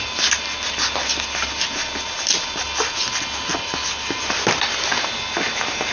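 Newborn Miniature Labradoodle puppies suckling from their mother: a scatter of soft wet clicks and smacks, with a few sharper clicks, the loudest about four and a half seconds in.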